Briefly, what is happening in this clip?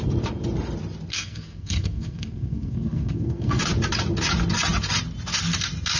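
Fresh unpeeled ginger root being sliced into rough chips on a stainless steel box grater: runs of quick rasping strokes of the root against the metal blades.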